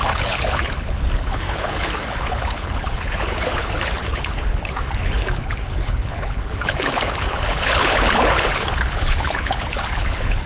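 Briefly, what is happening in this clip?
Small waves lapping and washing in over a steady low rumble, with three gentle swells of wash.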